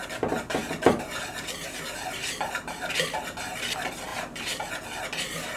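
Wire whisk beating dry flour and baking powder in a plastic mixing bowl: a fast, continuous run of scraping, rattling strokes against the bowl, with a few louder knocks about half a second in.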